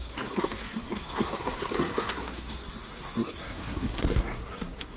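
A hooked trout being reeled in: water splashing with scattered small clicks, and one louder knock about four seconds in.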